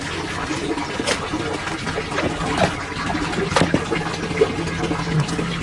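Wet handling of a freshly gutted crocodile carcass: hands working through raw flesh and innards over a steady watery rushing noise, with a few sharp clicks, the loudest about three and a half seconds in.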